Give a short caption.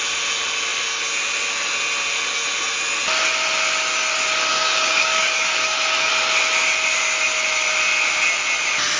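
Angle grinder with an abrasive cut-off disc cutting through thick flat steel bar held in a bench vise.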